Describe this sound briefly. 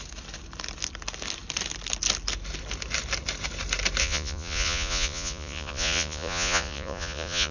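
Plastic food packaging crinkling and crackling as udon noodles are tipped from their bag into a Jetboil pot and a sauce packet is handled, over a steady low hum.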